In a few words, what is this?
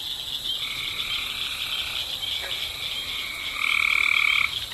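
frog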